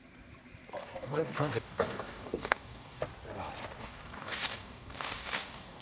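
A carp thrashing in a landing net at the surface, throwing up water in irregular splashes, loudest in a long burst near the end, with voices alongside.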